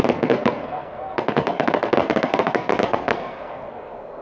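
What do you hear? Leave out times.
Homemade skyrocket: the hiss of its climb fades.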